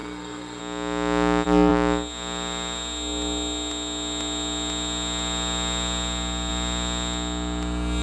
The Funny Farm, Meaford, ON, Canada - Electromagnetic improvisation
Exploring electromagnetic fields at the Funny Farm, with a LOM Elektrosluch.
July 2016